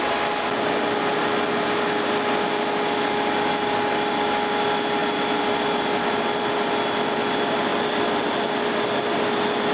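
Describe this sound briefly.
Ship's engine-room machinery running: a loud, steady drone with several constant whining tones over a hiss.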